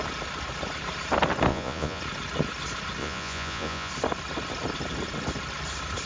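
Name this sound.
engine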